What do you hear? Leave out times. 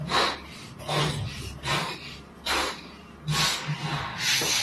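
Two people blowing up rubber balloons with short, quick breaths.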